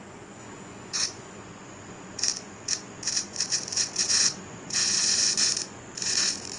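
Small brushed DC motor with a plastic propeller whirring in bursts as it is switched on and off: one brief spurt, then several short stuttering spurts, then two runs of about a second each. The motor runs again after its broken brush has been repaired.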